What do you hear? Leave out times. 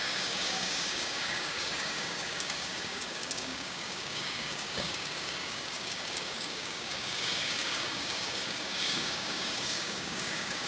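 Steady summer rain falling on a town: an even hiss of rain on roofs, roads and trees, with a few sharper drop taps.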